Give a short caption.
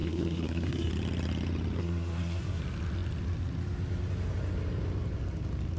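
A column of motorcycles riding past one after another at parade pace, many engines running together, with a few bikes revving up as they go by.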